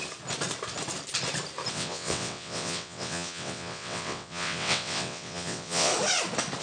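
Rhythmic clicking and knocking of manual chest compressions on a CPR training manikin, mixed with rustling and clatter as the board and parts of a mechanical chest compression device are unpacked from a padded carry bag.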